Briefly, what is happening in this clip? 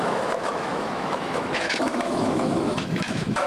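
Skateboard wheels rolling over concrete pavement, with clacks of the board popping and landing during street tricks.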